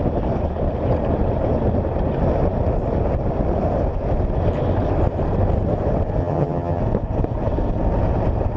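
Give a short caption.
UTV (side-by-side) engine and drivetrain running steadily at cruising speed on a smooth dirt road, mixed with tyre and road noise.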